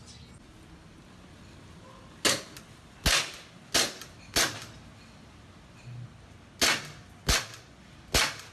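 Toy pistol being fired eight times, in two quick strings of four sharp cracks about two-thirds of a second apart, with a pause of about two seconds between the strings.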